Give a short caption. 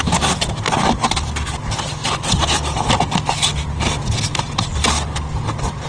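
Plastic trim under a VW Jetta's dashboard being handled: an irregular run of scrapes, rubs and clicks of hard plastic as hands work the panel and its clips.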